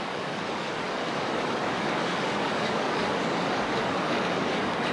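Steady rushing roar of a glacier-fed river in flood, growing a little louder over the first two seconds.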